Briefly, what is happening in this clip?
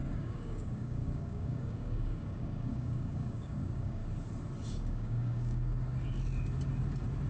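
Scania truck engine idling, heard inside the cab.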